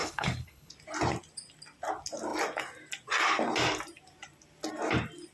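Metal spoon stirring and pressing thick, stiff cornmeal (maize-flour) dough in a steel pot, giving irregular wet squelching strokes.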